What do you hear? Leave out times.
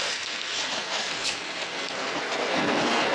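Small waves breaking and washing over a shingle beach.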